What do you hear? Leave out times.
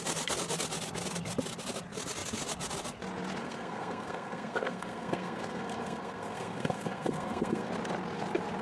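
Small paint roller and brush working primer onto a boat floor: irregular soft clicks and taps.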